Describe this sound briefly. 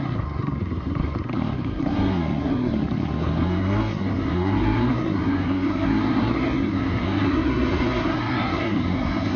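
Trail bike engine running under way.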